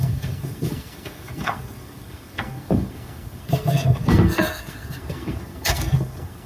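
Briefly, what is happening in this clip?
A large wooden cross being carried and set down on the floor, with quiet shuffling footsteps and scattered knocks.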